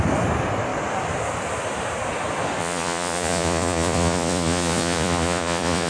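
Ocean surf on a beach: a wave's rush of noise swells about two and a half seconds in, holds, and fades near the end, with some wind noise on the microphone.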